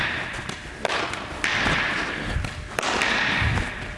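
Ground-ball fielding practice: a few sharp thuds and taps of a baseball against a leather glove, each followed by shoes scuffing on artificial turf.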